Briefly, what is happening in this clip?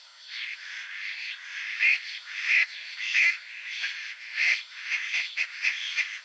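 Mallards quacking in rapid runs of short calls.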